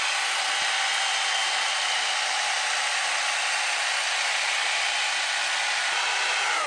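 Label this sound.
chainsaw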